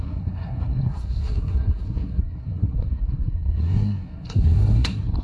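Suzuki Jimny's engine running at low revs as it crawls over loose rocks, with stones knocking and scraping under the tyres. Engine and rock clatter swell louder about four to five seconds in.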